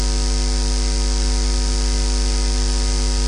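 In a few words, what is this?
mains hum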